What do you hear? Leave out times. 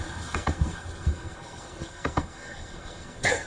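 Clicks of a computer mouse.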